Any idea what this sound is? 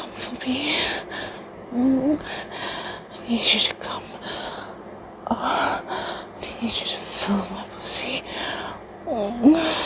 Sound effects > Human sounds and actions
Female encouraging man
Man, talk, woman